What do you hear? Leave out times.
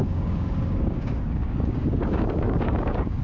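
A tuk tuk's small engine running steadily as it drives along city streets, with wind buffeting the microphone in the open cab.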